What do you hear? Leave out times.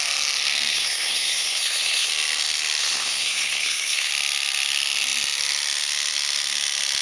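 Electric shearing handpiece running with a steady, high buzz as its comb and cutter clip an alpaca's fleece around the head and neck.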